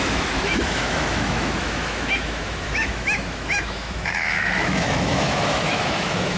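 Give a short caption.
Steady rush of sea surf on a rocky granite shore.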